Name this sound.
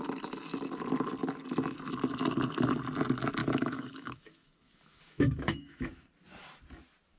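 pouring water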